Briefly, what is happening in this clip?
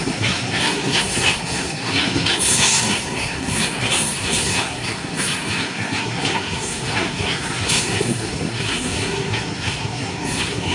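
Freight train of open-top steel wagons rolling past close by: a steady rumble of wheels on rail with rapid clicking as the wheels cross rail joints.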